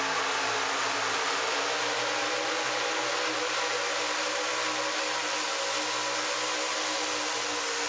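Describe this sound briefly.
Hot rod pulling tractor engine running hard at high revs under load while dragging a pulling sled, its note wavering slowly as the load changes.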